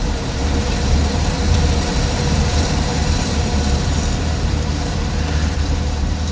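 A car's engine running steadily with road noise, heard from inside the cabin as a low, even rumble.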